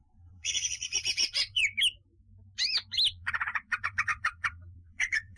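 Female greater green leafbird (cucak hijau) calling: a varied run of chirps and falling whistled notes, a scratchy chatter, then a quick string of short clipped notes, over a faint low hum.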